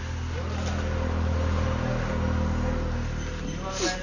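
A motor vehicle engine running off-picture, a steady low hum that grows a little louder over the first second or so and then holds.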